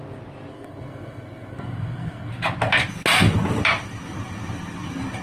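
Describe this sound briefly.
Kitchen handling sounds.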